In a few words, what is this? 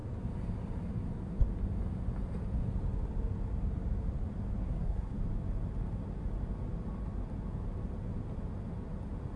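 ambient noise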